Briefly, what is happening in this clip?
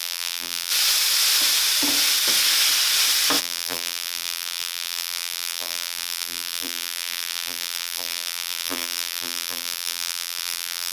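Tofu, onions, mushrooms and bell peppers sizzling in oil in a nonstick frying pan.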